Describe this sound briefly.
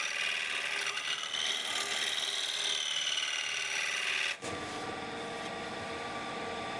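Woodturning scraper cutting a spinning cherry bowl on the lathe, a steady scraping hiss as the curve is smoothed.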